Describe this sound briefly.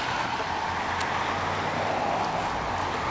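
A car passing close by on the road.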